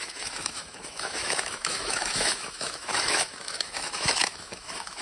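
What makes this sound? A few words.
footsteps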